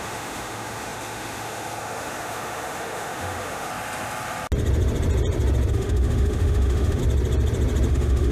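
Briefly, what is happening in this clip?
A John Deere 4040 tractor and round baler running with a steady hum.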